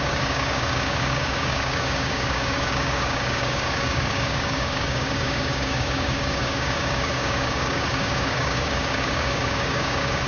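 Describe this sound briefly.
Van engine idling steadily close by.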